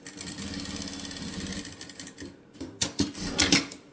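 Industrial straight-stitch sewing machine running a seam through cotton strip patchwork with rapid even stitching for about two and a half seconds, then stopping. A few loud sharp clicks follow near the end as the fabric is handled.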